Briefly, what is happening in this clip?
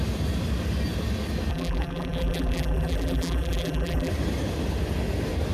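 Freight train cars rolling past close by: a steady rumble of steel wheels on the rails, with the clicking of wheels over rail joints.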